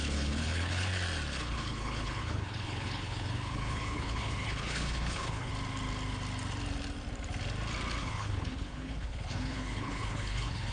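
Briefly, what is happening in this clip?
Off-road 4x4 engine revving hard in quick repeated throttle pulses.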